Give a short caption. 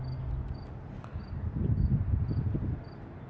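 Outdoor ambience: gusts of wind rumbling on the microphone.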